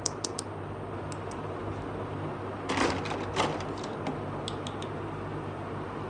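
Small plastic toy dishes clicking and tapping as they are handled and set down, with a short burst of clatter about halfway through, over a steady low hum.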